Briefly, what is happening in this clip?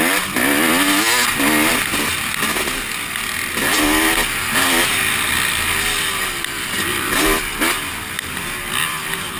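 Dirt bike engine heard from the rider's helmet, revving up and falling back again and again as he accelerates, shifts and rolls off through the turns of a motocross track.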